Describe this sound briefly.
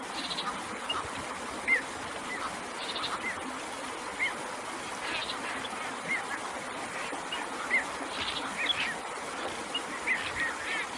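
Black-crowned night heron calls.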